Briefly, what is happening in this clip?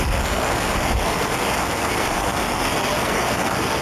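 Shallow river water rushing steadily over a stony riffle.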